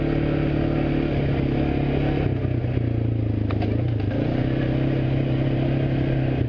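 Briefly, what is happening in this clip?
ATV engine running under steady throttle while riding a rough dirt trail.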